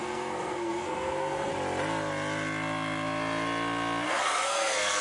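Yamaha MotoGP racing motorcycle's engine running with a steady note, which changes about one and a half seconds in and rises in a short rev near the end.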